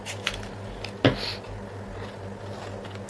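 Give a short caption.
Scissors cutting thin cardboard: irregular short snips and crunchy clicks of the blades closing through the board, over a faint steady hum.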